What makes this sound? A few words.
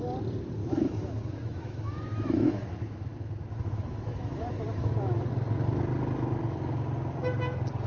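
motorcycle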